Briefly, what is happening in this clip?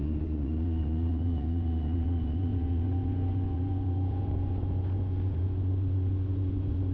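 Yamaha YXZ1000R side-by-side's three-cylinder engine running under way, loud from inside the cab.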